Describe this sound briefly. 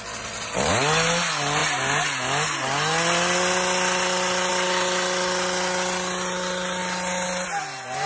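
Small petrol engine running: it idles low.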